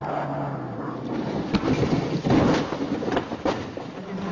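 Rally car crashing off the road into trees and undergrowth: a loud, noisy crash with several sharp knocks about one and a half and three and a half seconds in. An engine note is heard briefly near the start, and another drops in pitch near the end.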